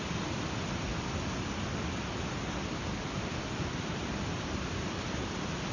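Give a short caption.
Rain-swollen stream rushing over rocks in whitewater rapids, a loud, steady wash of water noise.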